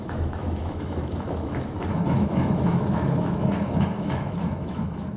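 Assembly members applauding the oath with a dense, irregular patter of clapping and desk-thumping. It swells about two seconds in and fades near the end.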